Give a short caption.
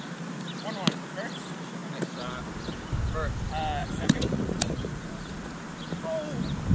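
Sharp slaps of hands hitting a Spikeball and the ball smacking off the roundnet during a rally.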